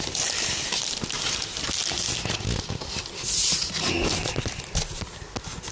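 Cardboard boxes and styrofoam packing scraping and rustling against each other as a boxed water pump is slid out of its outer carton, with plastic wrapping crinkling and a few sharp knocks of cardboard being handled.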